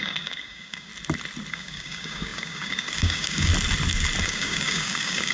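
Small tinder fire of pitch-wood (fatwood) shavings catching, faintly crackling with scattered sharp ticks, fuller and louder from about three seconds in as the flame takes hold.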